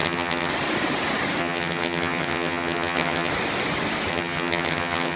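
Steady rushing of a fast river's rapids, an even wash of water noise without pauses.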